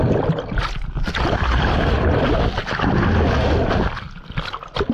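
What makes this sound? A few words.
water splashing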